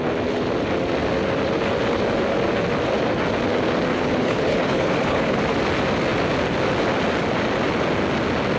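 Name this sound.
dirt bike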